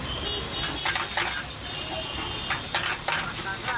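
Egg bhurji (eggs and onions) frying in a black wok over a gas burner, a steady sizzle, with a metal spatula scraping and clacking against the pan again and again from about half a second in.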